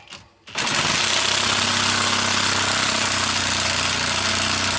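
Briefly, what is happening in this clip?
Scattered metal clicks and knocks of hand-tool work on a copper pipe fitting, working an olive off with an olive puller.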